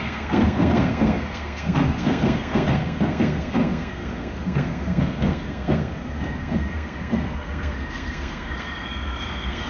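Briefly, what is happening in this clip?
London Underground S7 Stock District line train pulling into a platform.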